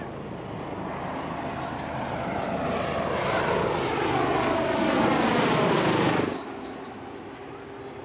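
A Bell Boeing MV-22 Osprey tiltrotor on a low pass: the beat of its proprotors and the sound of its turboshaft engines grow steadily louder, falling in pitch as it closes in. About six and a half seconds in the sound drops suddenly to a much quieter, steady level.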